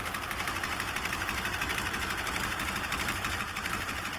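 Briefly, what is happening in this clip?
Guiberson T1020 nine-cylinder, 1021-cubic-inch air-cooled radial diesel engine running steadily, a loud, even stream of firing pulses.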